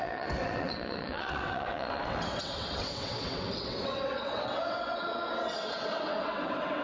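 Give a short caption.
Basketball game sounds in a gym hall: players' voices and shouts over the ball bouncing on the court floor.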